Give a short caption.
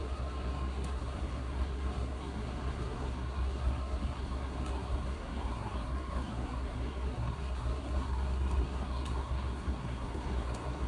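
Steady low mechanical hum with a faint steady tone, with a few faint sharp clicks now and then from eating by hand.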